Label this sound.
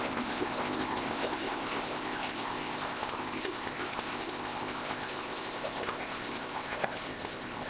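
draining water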